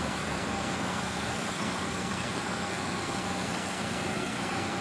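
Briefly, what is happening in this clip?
Concrete mixer truck's engine running at a steady idle, a continuous drone.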